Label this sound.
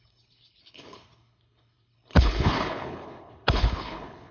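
shotgun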